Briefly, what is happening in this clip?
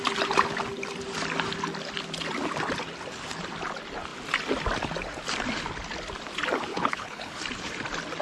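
Packraft paddle strokes on calm water.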